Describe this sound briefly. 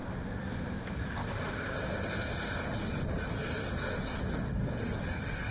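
A firefighter's hose stream hitting a burning pickup truck.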